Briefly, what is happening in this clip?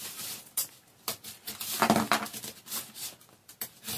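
Utility knife cutting through corrugated cardboard: a run of irregular scratching and crackling strokes as the blade is drawn along the lines.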